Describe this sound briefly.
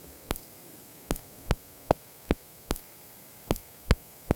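Cubase metronome click track playing a custom click pattern.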